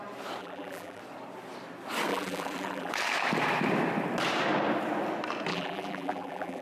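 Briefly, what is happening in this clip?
Hockey goalie skate blades scraping and pushing across the ice and pads dropping onto it during crease movement drills.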